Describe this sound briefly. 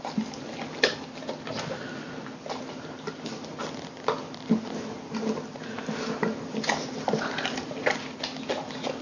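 Large mastiff-cross dog chewing and smacking on wet canned dog food and kibble, with irregular wet clicks of jaws and tongue and a few louder smacks scattered through.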